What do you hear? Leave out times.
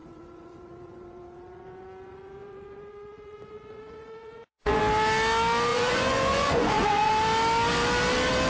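Porsche Carrera GT V10 accelerating, its note rising steadily.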